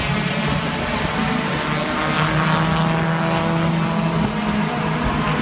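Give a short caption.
Hobby stock race cars running laps on the oval, their engines a loud, continuous drone, with pitch rising and falling as cars pass.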